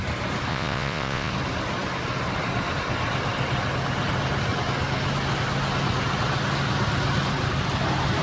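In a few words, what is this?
truck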